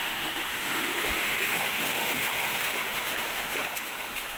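Shallow muddy water rushing and splashing as a bamboo-framed push net is shoved through it, with a few small ticks near the end.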